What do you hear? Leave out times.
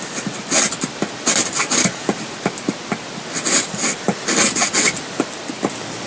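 Light, irregular scratching and rustling as hands handle and scrape small wooden bow-drill parts, in short clusters of ticks with quiet gaps between.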